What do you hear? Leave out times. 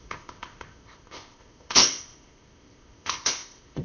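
Tegu magnetic wooden blocks clacking together as they are placed and pulled apart by hand: irregular sharp clacks, some single and some in quick clusters, with short pauses between.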